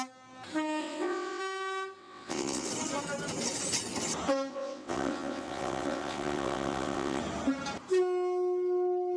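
HST (Class 43 power car) two-tone horns in several edited clips: a short blast cut off, then a two-tone sounding low then high. Then the rumble of a train passing with a couple of short toots, and near the end a long, steady single-note blast.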